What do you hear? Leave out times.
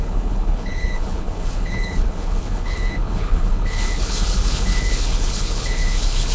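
Nissan Elgrand's in-cabin reverse warning beeper sounding with the gear in reverse.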